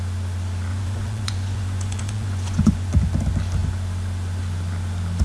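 Computer keyboard being typed on in short groups of keystrokes: a few just after the start, a cluster around two and a half to three and a half seconds in, and another near the end, over a steady low hum.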